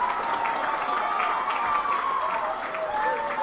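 Crowd applauding, many hands clapping at once, with voices calling out over it.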